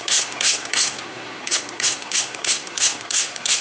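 Watercolor paint being rubbed and mixed by hand in a metal palette well. Quick scratchy rubbing strokes come about three a second, with a brief pause about a second in.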